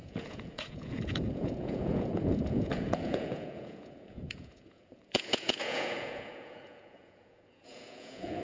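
Rumbling scuffs of a player moving fast across a concrete floor, with gear rubbing against the head-mounted camera, loudest one and a half to three and a half seconds in. About five and a half seconds in comes a quick run of three or four sharp cracks.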